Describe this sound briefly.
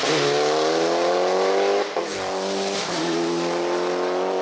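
Mitsubishi Lancer Evo IX rally car's turbocharged four-cylinder pulling hard away under full throttle.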